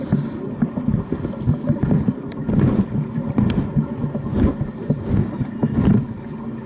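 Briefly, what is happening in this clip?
Scuba diver breathing through a regulator underwater.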